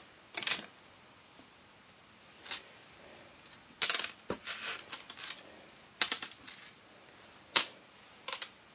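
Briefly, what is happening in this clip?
Lace trim being handled and unrolled on a wooden table: scattered light clicks and soft rustles at an irregular pace.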